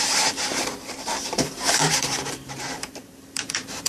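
Paper pages of a folded instruction booklet being leafed through and handled: rustling with light taps and sharp paper clicks, a run of short clicks near the end.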